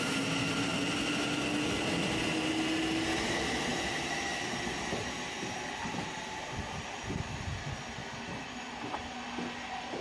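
Great Northern electric multiple unit pulling away past the platform, its traction motors whining with a slightly rising pitch over the rail and wheel noise. The sound fades steadily as the train draws away.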